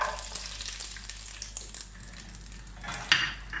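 Cashew nuts sizzling as they are dropped into hot melted ghee in a nonstick kadai. The sizzle starts suddenly just after the start, and a wooden spatula stirs them near the end.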